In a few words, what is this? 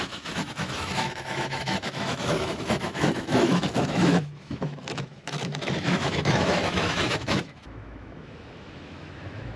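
peel ply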